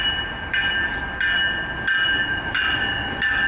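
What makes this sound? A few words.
locomotive bell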